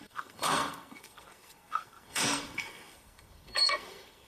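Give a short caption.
Hatchet chopping into an ostrich leg on a wooden chopping stump.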